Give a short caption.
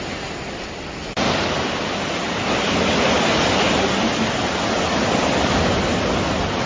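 Sea waves surging and churning into a narrow rock gorge.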